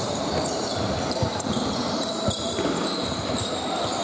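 Basketball game in a sports hall: shoes squeaking on the wooden court, a ball thudding twice, and players' voices, all echoing in the large hall.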